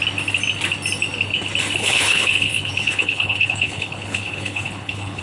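A high, rapidly pulsing insect trill that fades out about two thirds of the way through, with a brief rustle about one and a half seconds in.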